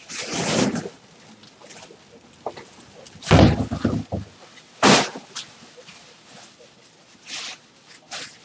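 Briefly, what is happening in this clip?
Bursts of rustling and handling noise.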